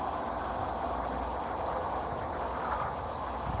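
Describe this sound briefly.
Insects chirping steadily in the grass by the tracks: a faint, continuous high-pitched shrill.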